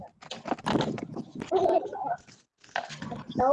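Indistinct talking in short broken snatches, mixed with scattered clicks and knocks, with a brief lull about two and a half seconds in.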